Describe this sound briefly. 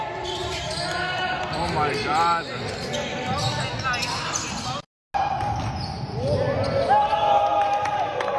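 Indoor basketball scrimmage in an echoing gym: the ball bouncing on the hardwood court and players' voices calling out.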